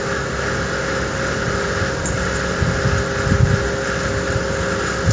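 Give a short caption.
A steady mechanical hum of a running household appliance, with two held tones and a hiss.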